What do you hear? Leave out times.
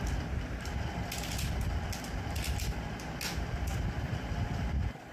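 Pyraminx puzzle being turned fast by hand, its plastic pieces clicking and clacking irregularly over a low rumble.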